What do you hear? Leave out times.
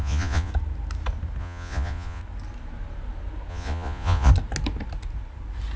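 Typing on a computer keyboard.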